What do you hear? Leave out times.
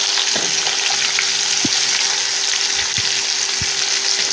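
Mackerel frying in very hot oil in a pan.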